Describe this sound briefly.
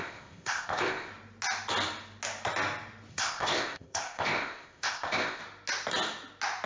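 Table tennis ball in a fast solo rally against a thin MDF rebound board.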